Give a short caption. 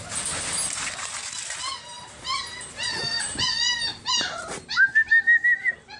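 German Shorthaired Pointer puppies whining and yelping in short, high-pitched arched cries.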